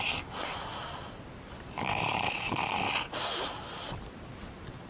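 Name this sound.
dog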